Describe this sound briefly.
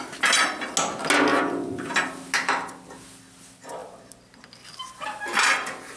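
Irregular metallic clinks and knocks of hand tools on the lift-arm pins and linkage of a Ford 8N tractor, a few ringing briefly, as the lift arms are disconnected.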